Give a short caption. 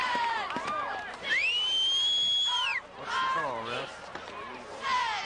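Spectators at a high school football game shouting and calling out, several voices at once with drawn-out yells.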